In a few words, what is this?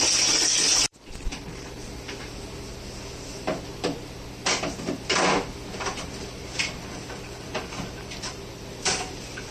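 water purifier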